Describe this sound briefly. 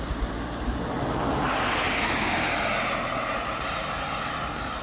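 Cars driving past on a wet road, their tyres hissing on the wet asphalt.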